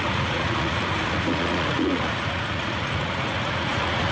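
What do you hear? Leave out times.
Steady outdoor ambience: an even hiss with indistinct distant voices and a few faint knocks.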